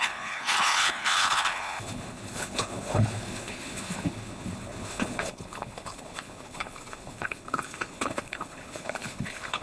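Electric pet clippers buzzing steadily, stopping about two seconds in. Then a small dog chewing a treat, with irregular clicks and smacks of its jaws.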